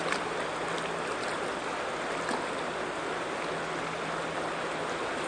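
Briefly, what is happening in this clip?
The American River flowing, a steady sound of moving water.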